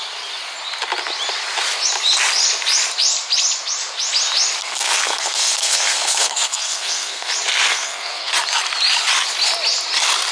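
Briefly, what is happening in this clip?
Outdoor ambience with irregular short rustles and crackles, some coming in quick runs, over a steady background hiss.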